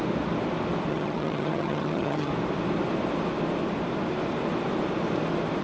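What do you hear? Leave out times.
Car driving at a steady pace: continuous road and engine noise with no distinct events.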